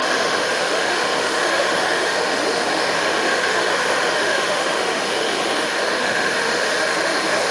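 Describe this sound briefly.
MSR Dragonfly white-gas stove burning at full flame under a pot of water, a loud, steady rushing hiss that does not change.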